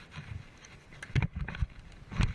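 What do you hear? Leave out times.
A freshly caught tautog landing on a wooden pier deck.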